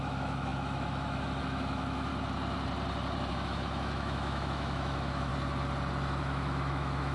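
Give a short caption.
Heavy diesel engine running steadily at one constant speed, a deep even drone.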